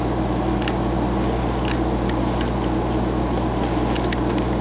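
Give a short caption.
Congo African grey parrot picking at a banana and its peel on a counter: scattered soft clicks and taps, over a steady low hum.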